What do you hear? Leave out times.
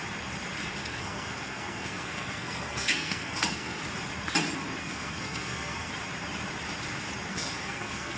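Surgical mask packaging machine running: a steady mechanical whir and rattle.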